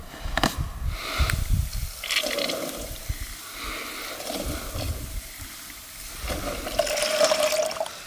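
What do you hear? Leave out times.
Filtered water from a squeeze-type water filter bag trickling and splashing through its hose into a plastic drinking bottle, coming in uneven spurts as the bag is squeezed.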